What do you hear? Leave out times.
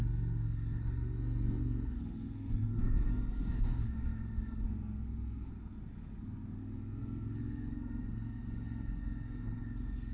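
Motorcycle engine running at low speed in town traffic, with rumble on the microphone. The engine note rises and falls gently with the throttle, and a few short knocks come through.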